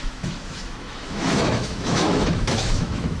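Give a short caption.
Large molded-plastic boat panel being shifted and turned by hand: two swells of rubbing and scraping, with a few sharp knocks and clicks between them.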